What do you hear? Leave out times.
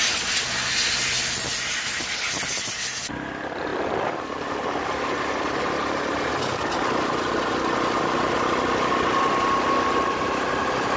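A pressure-washer wand spraying water onto a quad bike: a loud, steady hiss with a low motor hum underneath.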